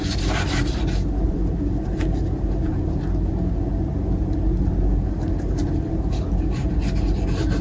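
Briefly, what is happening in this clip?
Paintbrush scrubbing acrylic paint onto a canvas board.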